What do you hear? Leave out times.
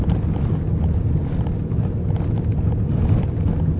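Nissan NV200 van's engine and road noise heard inside the cabin while driving, a steady low hum.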